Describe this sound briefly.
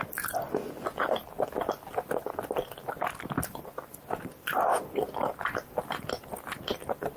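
Close-miked eating sounds of tteokbokki: chewy rice cakes in creamy rosé sauce with melted cheese being bitten and chewed, a steady run of short wet mouth clicks and smacks.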